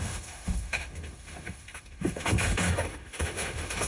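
Wire cat live-trap and carrier rattling and knocking as a cat is handled and moved between them, with two louder metallic clanks close together about two and a half seconds in.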